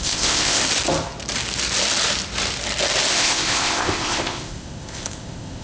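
Packaging crinkling and rustling as an electric milk frother is unwrapped by hand, with scattered sharper crackles, dying down to faint handling clicks from about four seconds in.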